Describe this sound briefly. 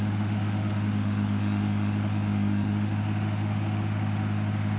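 New Holland 1545 combine harvester working through a rice crop, its diesel engine and threshing machinery running at a steady, constant pitch with no change in speed.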